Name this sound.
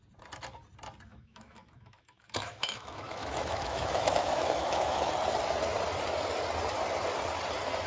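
model train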